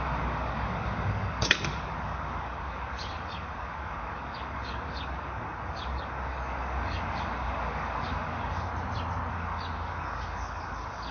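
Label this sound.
air rifle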